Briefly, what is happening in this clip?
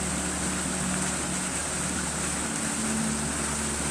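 Steady rush of water flowing through an old watermill's channel and pouring into a round basin, splashing continuously.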